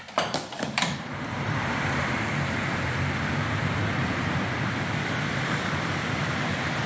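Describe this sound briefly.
A few sharp clicks and knocks as a plastic pet carrier with a wire door is handled and shut.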